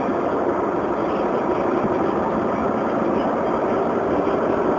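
Hailstorm: hail pelting down, a steady, dense patter of many small impacts that does not let up.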